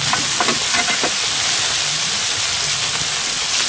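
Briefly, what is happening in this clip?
Vegetables and chicken skewers sizzling steadily on a hot steel griddle plate ringed around a wood fire, with a metal spatula scraping and clicking against the plate now and then.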